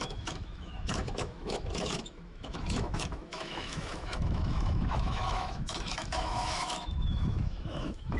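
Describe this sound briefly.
Repeated metal clicks, clacks and scraping from climbing-park safety gear: carabiners and a pulley trolley working along a steel cable. A dull low rumble comes and goes underneath.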